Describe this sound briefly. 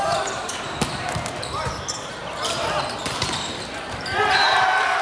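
Indoor volleyball rally: players shouting calls.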